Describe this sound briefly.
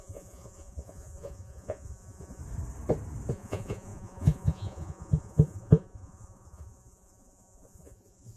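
Screwdriver working the screws out of a subwoofer driver's mounting frame.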